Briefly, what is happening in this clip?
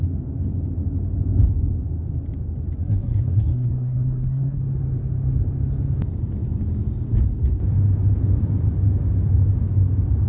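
Inside a moving car's cabin: steady engine hum and tyre rumble from highway driving. The engine's hum steps up and down in pitch a few times as the speed changes.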